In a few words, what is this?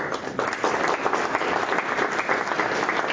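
applause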